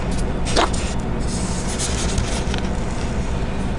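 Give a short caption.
Re-pressed gym chalk reforms being crushed and crumbled by hand: soft gritty crunching and rubbing that swells and fades in slow waves.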